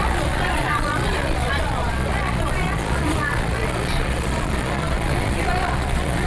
New Taipei City, Taiwan - Traditional markets